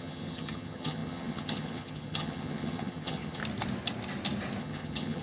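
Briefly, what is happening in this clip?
Spoon stirring an iced drink in a tall glass: ice cubes and the spoon clink against the glass in light, irregular clicks.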